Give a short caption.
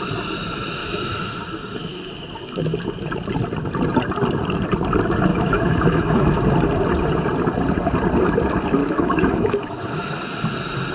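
Scuba regulator breathing heard underwater.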